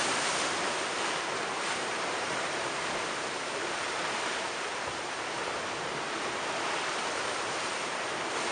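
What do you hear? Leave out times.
Storm-surge waves surging in and breaking against a stepped stone sea wall: a continuous wash of surf.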